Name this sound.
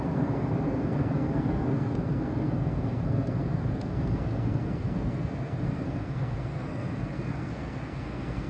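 engine drone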